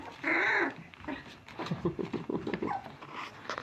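A litter of two-and-a-half-week-old standard poodle puppies whimpering and squeaking, with one louder cry about half a second in, then many short, quieter squeaks and grunts.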